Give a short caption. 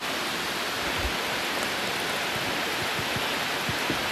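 Steady rain falling: a constant, even hiss.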